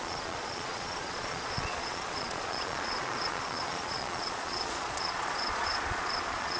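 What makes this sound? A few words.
insect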